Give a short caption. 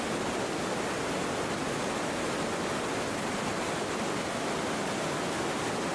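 Glacial river torrent rushing over boulders in a narrow rock gorge: a steady, unbroken rush of white water.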